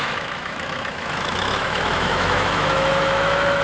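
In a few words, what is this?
tractor engine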